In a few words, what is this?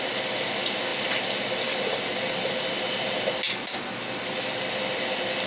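kitchen knife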